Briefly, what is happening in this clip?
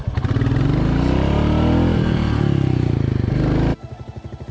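Royal Enfield Classic 350's single-cylinder engine running and revved up and down several times in bursts while the bike is stuck in soft ground and being worked free.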